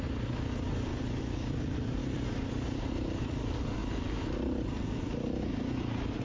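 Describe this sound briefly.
Motorcycle engine running steadily while riding.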